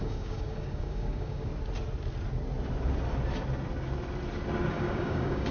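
Low, steady rumble of a submarine's interior, with a few faint sharp clicks and ticks.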